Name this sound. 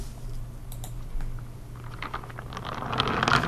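bottle contents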